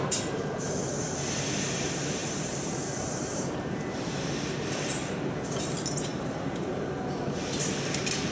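Steady machinery noise of a factory hall with short bursts of air hiss as a pneumatic lifting arm is worked. A sharp metal clink comes near the end as its hook is set on the load.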